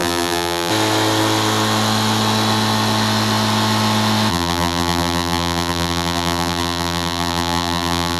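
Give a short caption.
Microlight trike's engine and propeller idling steadily on the ground.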